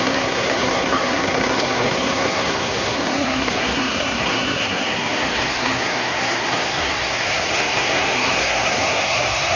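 Steady rush of stream water flowing through and turning a row of large bamboo water wheels.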